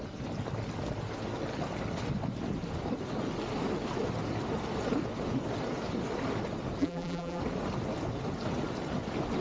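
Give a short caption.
An SUV driving through a shallow, stony river: a steady rush of water splashing around the tyres over the running engine.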